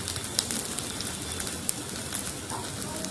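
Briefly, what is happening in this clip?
Sliced garlic sizzling and crackling steadily in hot oil in a small aluminium tempering pan on a low gas flame, stirred with a steel spoon.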